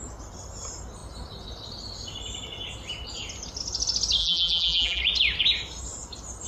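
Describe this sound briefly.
Birds chirping and calling over a steady low background hum.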